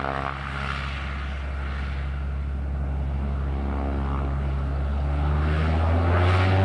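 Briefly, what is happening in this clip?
Cessna 182H Skylane's Continental O-470 six-cylinder engine and propeller running at taxi power.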